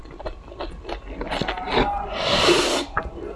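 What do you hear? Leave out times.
Close-up eating of pink noodles.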